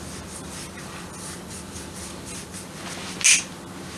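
A single sharp finger snap about three and a half seconds in, over a quiet room with a faint steady hum.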